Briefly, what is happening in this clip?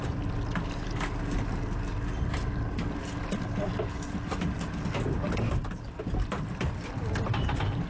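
A small fishing boat's outboard engine idles with a steady low hum under wind and sea noise.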